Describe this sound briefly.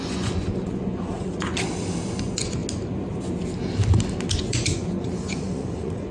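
Small clicks, scrapes and a few light knocks of Robin carburetor parts being handled and fitted together by hand, over a steady low background hum.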